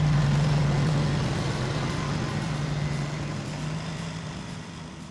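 International Harvester 300 utility tractor's engine running at a steady speed while the backhoe is worked, a low steady hum that fades away toward the end.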